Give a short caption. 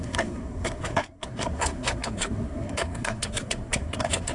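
Hand socket ratchet clicking in quick runs as the bolts of a seal-installer plate on a Cat 3406 diesel's front are turned, with light metallic tool clinks. The plate presses in the front crankshaft oil seal.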